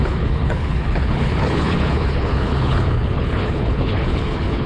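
Steady wind rush over the action camera's microphone while riding a motorcycle, with the bike's engine and road noise running underneath.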